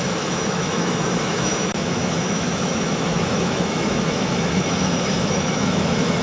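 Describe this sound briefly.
Jet engine idling steadily: an even rush of noise with a constant high-pitched whine over it.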